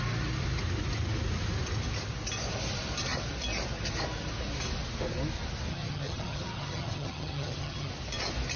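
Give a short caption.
A spatula stirring and tossing noodles in a hot pan, with sizzling and frequent sharp clicks of metal on the pan over a low steady rumble.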